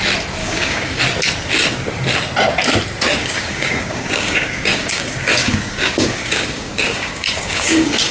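Close-up eating sounds: soft chewing and mouth clicks, with irregular small clicks and squelches as fingers mix rice and curry on a steel plate.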